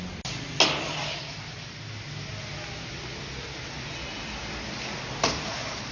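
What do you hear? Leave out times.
Workshop noise.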